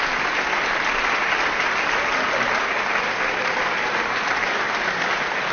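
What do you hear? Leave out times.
Audience applauding steadily.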